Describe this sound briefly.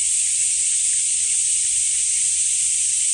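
Summer cicada chorus: a steady, dense, high-pitched hiss that holds unchanged throughout.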